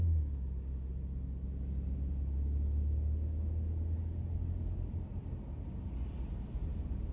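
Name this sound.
car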